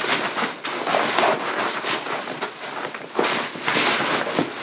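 Fabric and backpack nylon rustling in irregular bursts as clothes are stuffed into a hiking backpack and pressed down.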